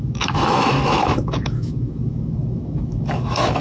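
Hands brushing and scraping against the phone close to its microphone, in two rustling stretches, about half a second in and again near the end, over a steady low hum.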